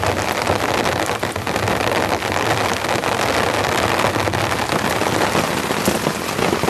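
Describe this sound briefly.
Heavy rain pouring down steadily in a dense, even hiss.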